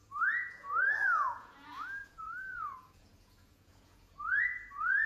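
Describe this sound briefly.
Common hill myna whistling a learned tune in clear rising-and-falling notes.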